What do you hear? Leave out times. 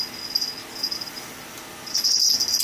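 A kitten's small toy jingling in short, rapid flurries as the kitten bats and grabs it.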